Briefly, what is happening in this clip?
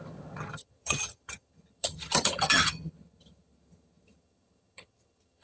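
Chunks of ice dropped and spooned into a tall drinking glass of water, lime and basil seeds, clinking and clattering against the glass in a run of sharp clinks: adding ice for a kulukki sarbath.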